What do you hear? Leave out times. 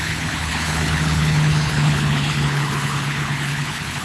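A motor vehicle passing by.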